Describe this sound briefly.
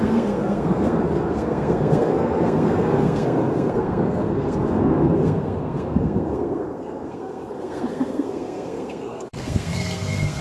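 Military fighter jet taking off and climbing away.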